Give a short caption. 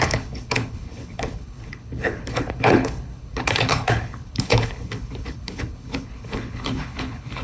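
Small T5 Torx screwdriver turning out a laptop's bottom-case screws: a run of light, irregular clicks and taps as the bit works the screw heads and tool and fingers touch the case.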